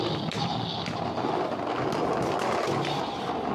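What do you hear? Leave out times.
Plastic wheels of a Mattel Legacy Collection toy Jeep Wrangler rolling over a wooden floor, a continuous rumble with frequent small clicks and knocks of plastic being handled.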